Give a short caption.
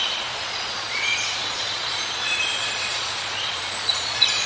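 Birds chirping and singing over a steady hiss.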